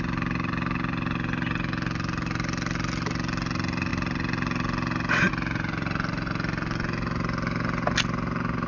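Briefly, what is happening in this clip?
Small engine running steadily at a constant speed, with an even hum that does not rise or fall, and a couple of brief clicks.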